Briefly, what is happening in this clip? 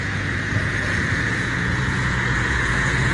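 A motor vehicle passing on a nearby road.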